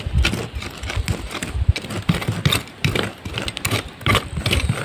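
Small hand hoes scraping and chopping into dry hillside soil while weeding among seedlings, in irregular short strikes and scrapes.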